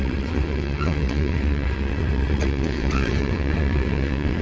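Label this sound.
freight train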